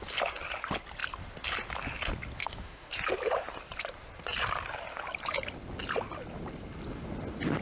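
Slush and ice chips sloshing and scraping as a scoop clears a drilled hole in lake ice, in short irregular strokes. Near the end, a louder clatter as a foam mat is handled on the snow.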